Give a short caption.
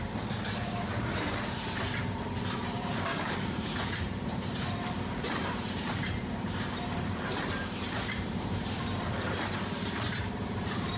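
Coffee bag packing machine running through its cycle.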